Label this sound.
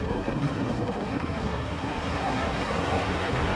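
train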